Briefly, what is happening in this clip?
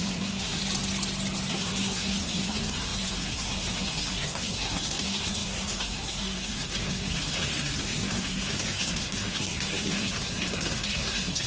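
Water spilling in a steady sheet from a PVC-pipe waterfall spout and splashing into a koi pond, running evenly throughout, with a steady low hum underneath.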